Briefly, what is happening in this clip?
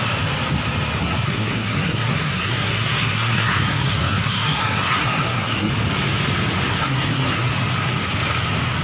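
Wind buffeting the microphone, with road noise, on a moving bicycle.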